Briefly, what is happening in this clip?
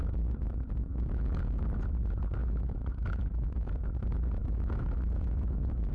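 Mountain bike riding fast down a rocky dirt singletrack: heavy wind buffeting on the mounted camera's microphone.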